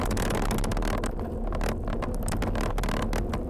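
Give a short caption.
Loud, steady wind buffeting on a bike-mounted action camera's microphone, from riding downhill at about 15 to 22 mph, with rapid flutter.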